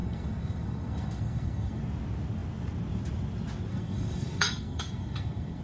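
A steady low wind rumble on the microphone. About four seconds in there is one sharp, ringing clink, then two lighter clicks: altar vessels being set down and handled on the altar during communion.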